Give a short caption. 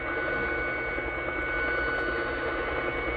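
Shortwave signal on 12220 kHz received in AM on a Yaesu FTdx10: a set of steady tones over a rapid pulsing background that sounds like the Russian Woodpecker radar, with band noise. Its origin is unknown, perhaps a jammer or some other utility signal.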